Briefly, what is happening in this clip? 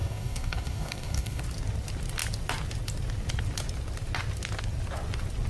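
Log fire in a fireplace crackling over a low, steady rumble, with scattered sharp pops.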